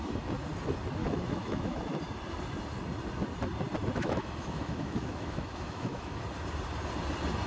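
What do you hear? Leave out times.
Freight train of open box wagons rolling past close by: a steady rumble of steel wheels on the rails, with a few sharp clicks and knocks as the wheels run over the track.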